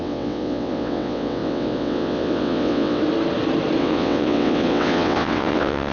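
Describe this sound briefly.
Subaru Forester driving on a dirt trail.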